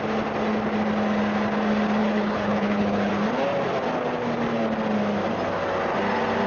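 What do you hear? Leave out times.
Race car engine heard from inside the cockpit at speed. Its pitch climbs under acceleration and drops back several times, at gear changes and lifts for corners, over a steady rush of tyre and wind noise.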